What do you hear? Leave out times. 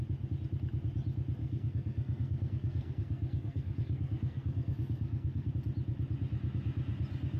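A small engine running steadily with a fast, even putter.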